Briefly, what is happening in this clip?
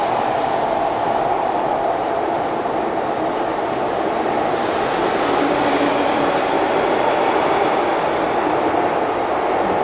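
Odakyu 3000-series electric commuter train running through an underground station: a steady, loud rumble of wheels and running gear echoing off the concrete.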